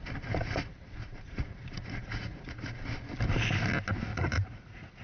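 Handling noise from a body-worn action camera: cloth rubbing over the microphone and irregular knocks and bumps as the wearer moves, loudest a little past the middle.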